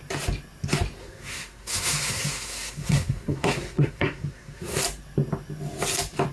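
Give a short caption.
Kitchen knife cutting raw red potatoes on a plastic chopping board: a string of irregular knocks as the blade goes through and hits the board.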